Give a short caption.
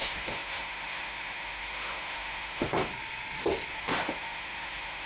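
A few short knocks and scuffs of a person getting up, handling a flat panel and stepping about.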